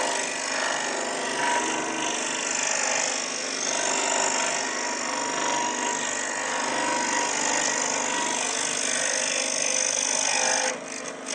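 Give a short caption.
Jet scroll saw running, its fine blade cutting through a thin wooden workpiece in a steady rasping saw noise while an interior cut is sawn.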